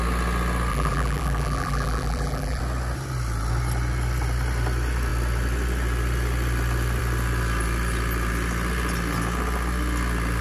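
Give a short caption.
Heavy diesel engine of earthmoving machinery running steadily.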